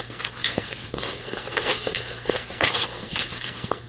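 Rustling and crinkling of a diamond painting canvas and its printed cover sheet being handled and peeled back: a string of irregular soft crackles, with a sharper crackle a little under three seconds in.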